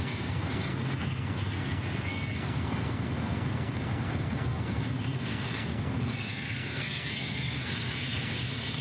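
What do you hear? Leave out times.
Freight cars of a mixed manifest train rolling steadily past close by: a constant rumble of steel wheels on rail, with clacking over the rail joints and a thin high wheel squeal that comes and goes.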